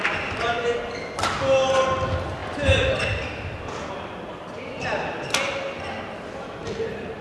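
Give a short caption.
Badminton hall ambience: sharp racket strikes on shuttlecocks from rallies on nearby courts, echoing in the large hall, with faint distant voices.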